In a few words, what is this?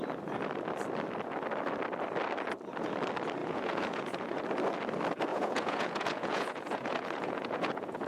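wind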